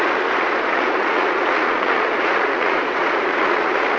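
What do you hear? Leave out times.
Concert audience applauding steadily, an ovation at the close of the performance.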